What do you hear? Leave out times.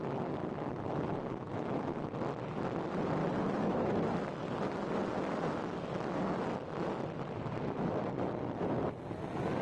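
Loud, gusty wind rushing over the microphone of a camera carried aboard a radio-controlled plane in flight, mixed with the plane's motor and propeller noise.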